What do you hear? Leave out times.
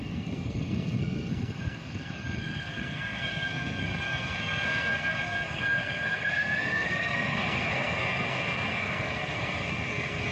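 Boeing 747's four jet engines spooling up to full takeoff thrust.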